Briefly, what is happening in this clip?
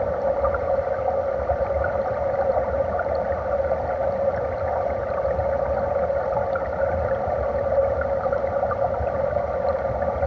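Steady, muffled rush and crackle of stream water, picked up underwater by a camera in its housing.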